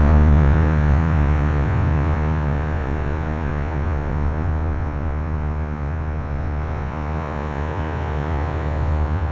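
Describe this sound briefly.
Road traffic.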